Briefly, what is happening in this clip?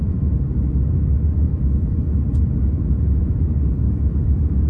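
Airbus A350 at takeoff power heard from inside the cabin: its Rolls-Royce Trent XWB engines and the airflow make a loud, steady low rumble as the jet leaves the runway and climbs.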